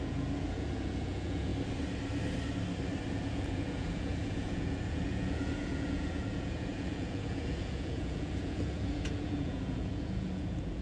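Steady low rumble of a car driving, engine and road noise heard from inside the cabin, with a faint steady hum.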